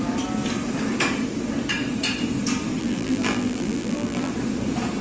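Metal spatulas clacking and scraping on a large round flat-top griddle as food is stir-fried, about half a dozen sharp clanks at uneven intervals. Under them runs a steady low hum.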